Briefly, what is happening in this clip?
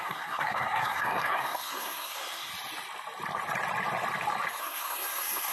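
Scuba diver breathing through a regulator underwater.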